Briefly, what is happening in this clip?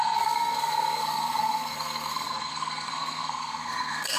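ATC CNC router spindle running with a steady high whine as it carves a wooden spindle turning on the machine's rotary axis.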